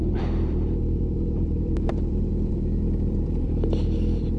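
Honda CB1000R sport bike's inline-four engine running steadily at low revs as it rides slowly over a rocky dirt trail, with a brief hiss less than a second in and a few short knocks about two seconds in and near the end.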